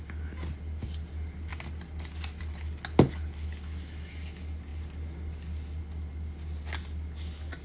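Light handling clicks and rustles from a small boxed larimar sphere and its plastic bag being moved by hand, with one sharp knock about three seconds in, over a steady low hum.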